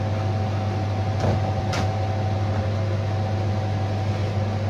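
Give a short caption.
A steady electrical hum.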